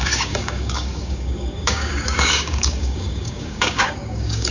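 Metal spoons and forks scraping and clinking against a metal serving tray of rice, in short irregular strokes, over a faint low hum.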